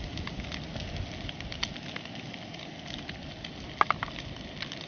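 Crinkling and rustling of plastic food packaging in an insulated cooler bag, with scattered crackles and a brief squeak about four seconds in. Light wind rumble on the microphone fades after the first couple of seconds.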